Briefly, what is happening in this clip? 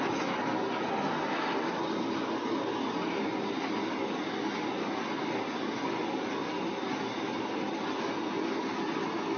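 Hand-held gas torch burning with a steady rushing hiss as its flame plays over shaving foam, with a few faint crackles.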